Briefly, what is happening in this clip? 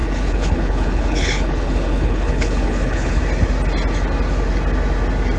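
Steady low rumble inside a car's cabin, the engine and road noise of the car, with a few faint clicks.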